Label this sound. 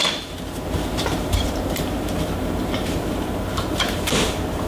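toy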